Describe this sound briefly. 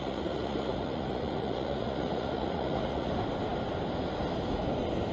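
Ocean surf churning and washing against a rocky shore in a steady rush, with wind on the microphone.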